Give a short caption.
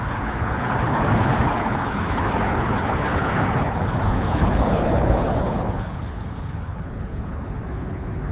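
British Airways Boeing 777-300's twin turbofan engines on final approach with landing gear down.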